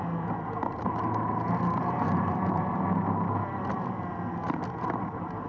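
ATV engine running steadily as the four-wheeler rides along a leaf-covered dirt trail, with a few sharp knocks scattered through it.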